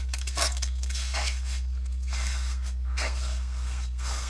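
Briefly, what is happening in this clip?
Masonry work on a concrete block pillar.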